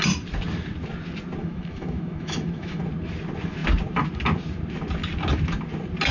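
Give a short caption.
Hand tools clicking and clinking on metal while motorcycle engine mounting bolts are worked: irregular sharp clicks in short clusters with pauses between them.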